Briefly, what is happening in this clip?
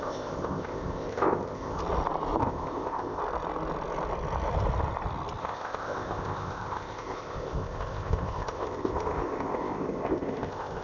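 A mountain bike riding down a dry, stony dirt singletrack: a steady, uneven rushing rumble of knobby tyres rolling over dirt and rocks, with a few sharp knocks.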